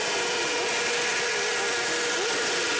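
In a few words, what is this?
motorcycle engine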